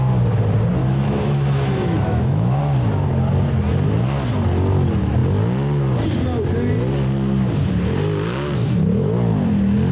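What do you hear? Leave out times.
Side-by-side UTV engines revving hard under load while climbing a steep dirt hill.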